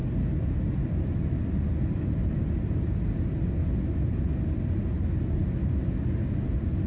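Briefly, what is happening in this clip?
Steady low rumble inside the cabin of a Boeing 787-8 airliner in flight on approach: engine and airflow noise, even throughout, with a faint steady hum above it.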